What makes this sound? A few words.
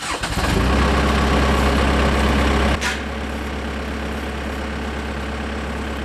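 backhoe engine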